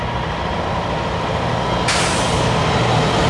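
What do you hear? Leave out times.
Road traffic on a town street: vehicles driving past with engine and tyre noise.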